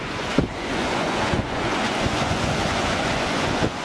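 Ocean surf breaking and washing up the beach in a steady rush, growing louder about half a second in, with wind buffeting the microphone in low thumps.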